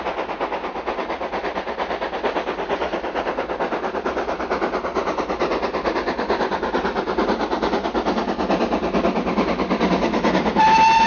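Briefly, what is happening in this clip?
A steam locomotive approaches, its exhaust beats and running noise growing steadily louder.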